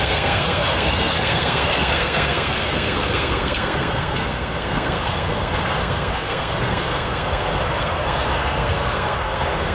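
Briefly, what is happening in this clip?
Train rolling past close by, its wheels clattering over the rail joints in a steady loud rush.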